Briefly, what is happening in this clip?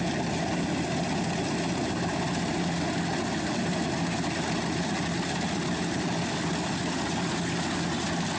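Kubota combine harvester's diesel engine and threshing machinery running steadily under load while cutting rice, a constant dense mechanical din with a steady low hum.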